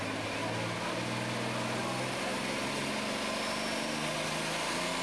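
Super Stock pulling tractor's engine running steadily at a low, idling speed at the starting line, its pitch shifting slightly partway through.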